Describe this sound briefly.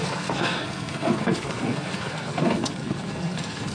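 Outrigger boat under way at sea: a steady rush of wind and water with a low hum underneath, broken by a few brief sharp knocks or splashes.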